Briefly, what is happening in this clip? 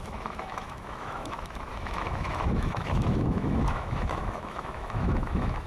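Mountain bike riding over a loose gravel and rock trail: tyres crunching and the bike rattling and knocking over the stones.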